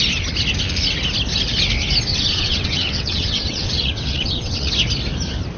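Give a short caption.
A flock of sparrows and chaffinches chirping, with many short, overlapping chirps throughout.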